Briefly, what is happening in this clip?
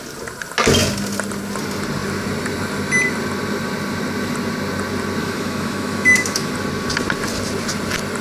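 Panasonic inverter microwave oven: light clicks and scrapes as a plate is handled on its grill rack.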